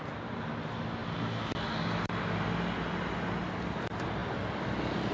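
Steady city road traffic: vehicles passing on the street, with an engine's low hum swelling a little in the middle.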